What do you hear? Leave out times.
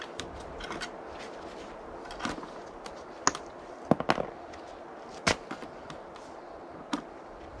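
Cutters snipping the tie wires on a coiled, tensioned sawmill band blade: a handful of sharp metallic clicks and snaps.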